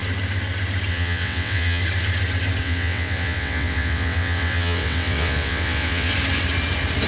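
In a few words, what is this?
passenger train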